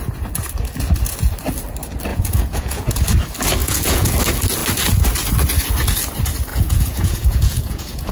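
Hoofbeats of a horse moving over soft arena sand: a steady rhythm of dull, low thuds. A hissing noise rises over them for a couple of seconds around the middle.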